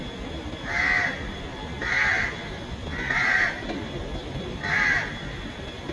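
A bird calling four times, roughly a second apart, each call short.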